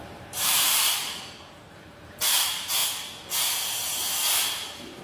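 Compressed air hissing from scuba gear in four bursts: one about half a second in, then three close together about halfway through, the last lasting about a second.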